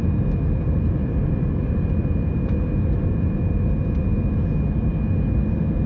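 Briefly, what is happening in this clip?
Airbus A320 cabin noise in the climb after takeoff: its CFM56 engines and the airflow make a steady, loud low rumble, with a thin steady whine above it.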